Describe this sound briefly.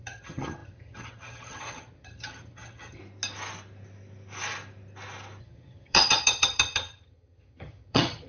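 A utensil scraping and spreading crème fraîche around a glass baking dish in short, irregular strokes.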